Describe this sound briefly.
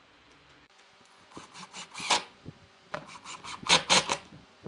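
Cordless impact driver driving screws through the steel mounting plate of an office-chair swivel base into the wooden seat frame, in two short rattling bursts.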